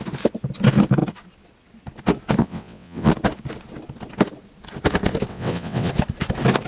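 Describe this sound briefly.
Packing tape and a cardboard box being torn open by hand: a string of short rips, crackles and rustles.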